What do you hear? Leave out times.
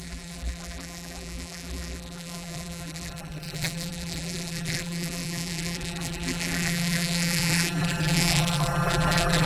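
ATV (quad bike) engine passing by.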